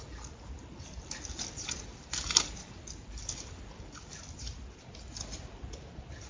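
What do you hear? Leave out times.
Fluffy slime made from clear glue, borax and shaving foam being kneaded and pulled by hand, giving faint sticky squelches and small crackling pops as trapped air bursts. The slime is still too sticky and clings to the fingers.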